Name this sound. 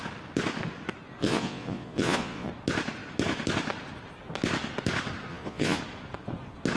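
fireworks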